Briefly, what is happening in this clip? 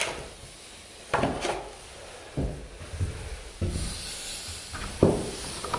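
Hand screwdriver turning the mounting screws of a 20 amp GFCI outlet into a plastic electrical box: repeated scraping and rubbing.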